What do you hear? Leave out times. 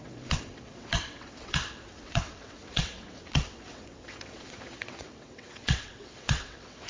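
Wooden baton striking the spine of a bushcraft knife to split a piece of wood.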